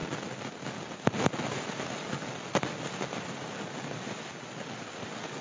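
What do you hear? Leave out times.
Heavy storm rain and gusting wind, a steady hiss, broken by a few sharp bangs.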